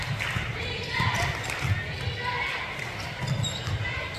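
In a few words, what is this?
basketball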